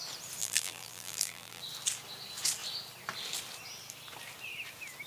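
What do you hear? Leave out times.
Birds chirping outdoors over a steady faint low hum, with footsteps and rustling on dry ground in the first part.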